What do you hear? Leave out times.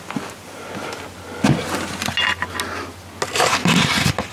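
A few short metal clinks and knocks with handling noise as a steel bar is picked up and fitted into the tractor engine's crankshaft pulley nut.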